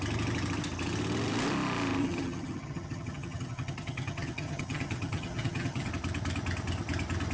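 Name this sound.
motorcycle engine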